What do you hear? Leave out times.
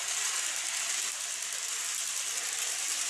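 N-gauge model trains running on the layout: the small motors and metal wheels on the rails make a steady high hiss and rattle.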